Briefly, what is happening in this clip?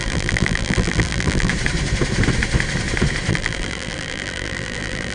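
Helicopter cabin noise in flight: the turbine and rotors running steadily with a high thin whine over a dense rush.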